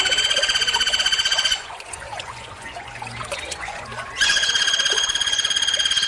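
A loud, very rapid trill held at one steady high pitch. It cuts out suddenly a little over one and a half seconds in and comes back just as suddenly about four and a half seconds in.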